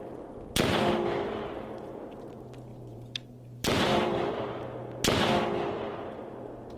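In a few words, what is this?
rifle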